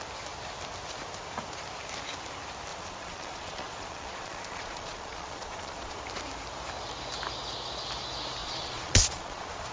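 Footsteps on a leafy forest trail, faint and uneven, with one sharp, loud click about eight and a half seconds in.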